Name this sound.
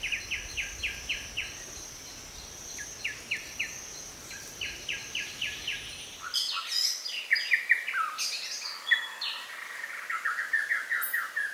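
bird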